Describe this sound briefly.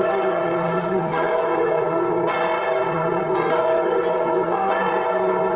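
Several church bells in a bell tower pealing, struck over and over so that their ringing tones overlap into a continuous clangour.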